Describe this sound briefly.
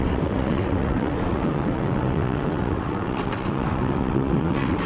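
Diesel engines of heavy UD Quester GWE 370 tractor units pulling loaded lowboy trailers slowly past at close range, with tyre and road noise.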